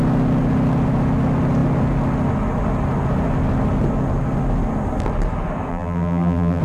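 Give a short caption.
Ford Mustang S550 with a full Borla exhaust and X-pipe, heard from inside the cabin while driving: the engine note climbs and drops several times with throttle and gear changes.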